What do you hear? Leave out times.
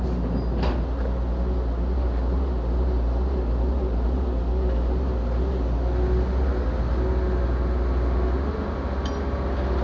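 Heavy earth-moving machine's diesel engine running steadily, with a wavering whine over the low hum.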